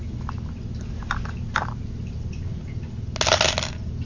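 Handling noise from someone rummaging on the floor under a table: a few light clicks, then about three and a half seconds in a loud rustling scrape lasting about half a second. A steady low hum runs underneath.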